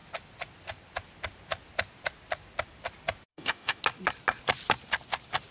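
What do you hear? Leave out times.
Wooden pestle pounding small onions in a stone mortar, crushing them to a paste.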